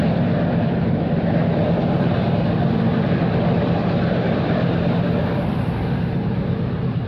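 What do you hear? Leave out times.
Iron-ore freight train rolling past: a steady rumble of wagon wheels on the rails and the low hum of diesel locomotives, slowly fading.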